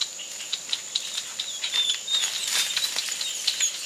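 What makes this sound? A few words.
footsteps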